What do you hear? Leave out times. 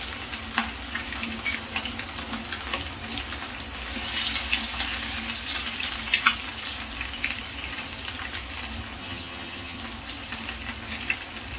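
Oil sizzling and crackling steadily around spice-coated rohu fish steaks shallow-frying in a nonstick pan.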